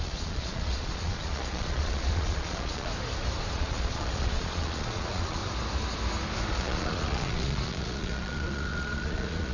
Zhongshan N. Rd., Tamsui District - Walking on the road
Traditional temple festivals, Fireworks sound, Traffic Sound, Cicada sounds
21 June 2015, 18:09